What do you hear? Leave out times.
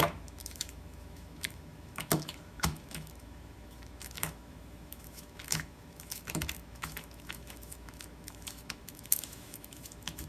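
Pink slime being kneaded, stretched and pressed against a table by hand: irregular sticky clicks and pops, a few of them louder.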